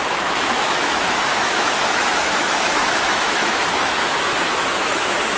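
Shallow, rocky river flowing over stones, a steady rushing of water.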